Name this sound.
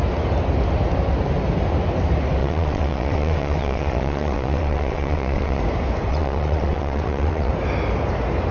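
birds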